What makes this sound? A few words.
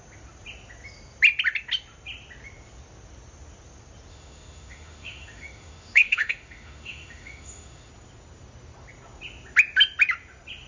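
bulbul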